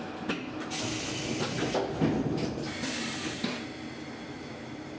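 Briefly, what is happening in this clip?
Sanriku Railway diesel railcar pulling away from a station, heard from the cab.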